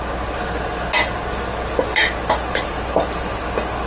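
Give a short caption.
Cookware knocking and clinking against an enamelled pan as pasta is tipped and scraped in.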